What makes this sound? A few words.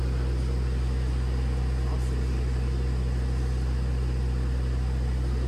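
vehicle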